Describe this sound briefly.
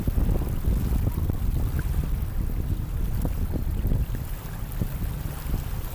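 Wind buffeting the microphone, a loud low rumble, over small lake waves lapping at the shore.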